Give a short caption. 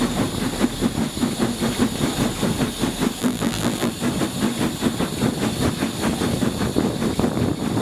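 Steam tank locomotive running at the head of a passenger train, heard from just behind it: steady steam exhaust and hiss with wheels clattering over the rail joints. Wind buffets the microphone in low gusts at times.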